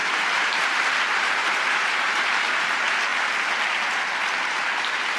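Audience applauding, a dense steady clapping that holds throughout.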